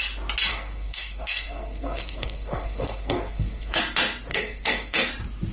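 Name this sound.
spatula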